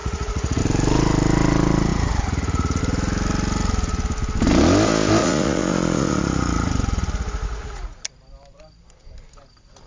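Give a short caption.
Trials motorcycle engine revving up and down as it is ridden, over a haze of noise like wind on a helmet microphone.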